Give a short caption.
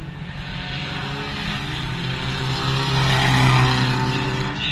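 Eco Stock race car engine going by at speed on a dirt oval.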